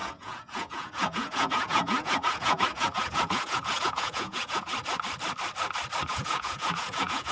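Hand saw cutting through a bougainvillea trunk in fast, even back-and-forth strokes, about six a second.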